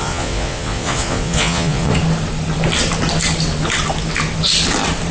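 A person biting kernels off an ear of cooked maize and chewing, with a string of short, irregular crisp snaps as the firm kernels come off the cob.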